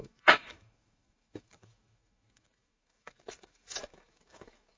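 Trading cards and packs being handled at a desk: a scattering of short rustles and taps, the loudest about half a second in and a quick cluster past the three-second mark.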